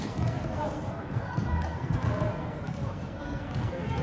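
Echoing sports-hall hubbub of many players' voices and calls, with volleyballs being hit and bouncing on the wooden floor; one sharp hit lands right at the start.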